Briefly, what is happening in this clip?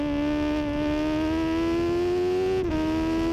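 2006 Honda CBR1000RR's inline-four engine running hard on track, its pitch climbing slowly under throttle and dropping back as the rider rolls off between corners.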